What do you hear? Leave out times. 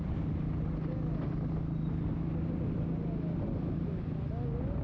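Motorcycle riding at a steady speed: the engine's steady low drone under loud wind rush on the microphone.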